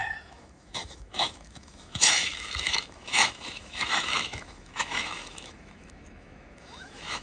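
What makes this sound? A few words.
rustling gear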